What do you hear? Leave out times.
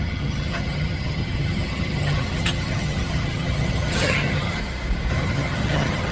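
Steady low rumble of vehicle traffic.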